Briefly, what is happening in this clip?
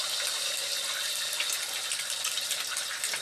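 An egg frying in hot oil in a wok, sizzling steadily with crackles and pops.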